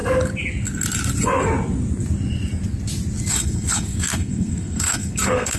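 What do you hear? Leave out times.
Small kholshe fish being scaled against a boti blade: quiet scraping and many small clicks of scales and fins on the blade. A few short animal calls, like a dog's barks, come through in the background.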